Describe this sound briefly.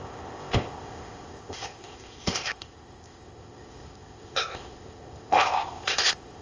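Kitchen handling sounds.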